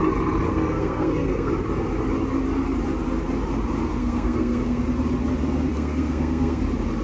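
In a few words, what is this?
truck engine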